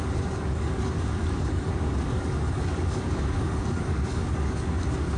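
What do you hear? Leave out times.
Steady cabin noise inside a CRJ-900 regional jet on final approach: a loud, even low rumble of airflow and engines, with a faint steady hum above it.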